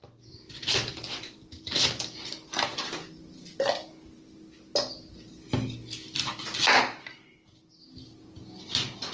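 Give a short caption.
A kitchen knife cutting apples into pieces: irregular sharp knocks and clicks, a few of them much louder, over a faint steady hum.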